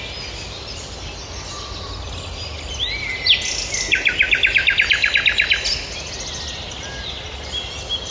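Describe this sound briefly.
Wild songbirds singing.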